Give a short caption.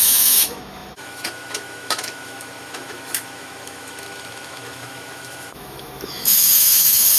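XPhotonics X1 Pro handheld laser welder firing on aluminium intercooler pipe.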